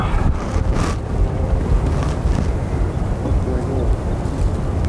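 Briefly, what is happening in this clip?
Wind buffeting the microphone throughout.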